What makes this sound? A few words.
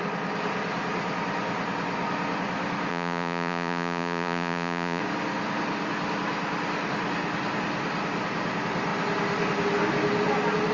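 diesel railcar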